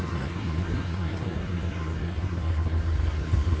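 A steady low rumble of background noise that holds level throughout, with no speech.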